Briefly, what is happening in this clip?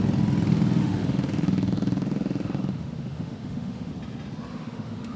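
Street traffic.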